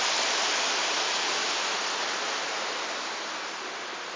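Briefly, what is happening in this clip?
Water pouring over a small concrete weir into a channel.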